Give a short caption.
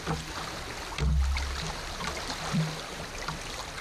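A canoe moving down a river: steady water noise around the boat.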